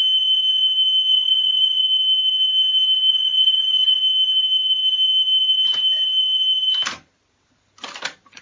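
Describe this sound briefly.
Cassette deck playing a steady high 3,000 Hz test tone from a calibration tape during head and speed alignment.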